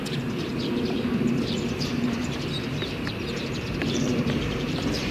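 Birds chirping in many quick, short calls over a steady low hum.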